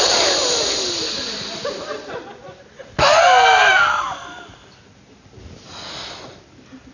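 A woman's forceful exhalations for a facial stretching exercise: a long hissing, voiced breath that falls in pitch, then a sudden louder one with a wavering pitch about two and a half seconds in, and a faint breath near the end.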